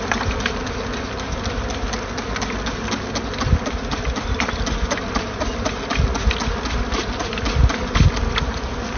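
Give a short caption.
Honeybees buzzing around an open hive box in a steady hum.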